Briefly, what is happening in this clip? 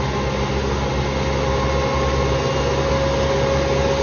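Street-sweeper truck's vacuum fan and engine running steadily while its wander hose sucks up debris: a steady high whine over a low drone.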